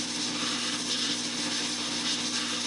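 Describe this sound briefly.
Soldering work on a micro USB charging port's joints.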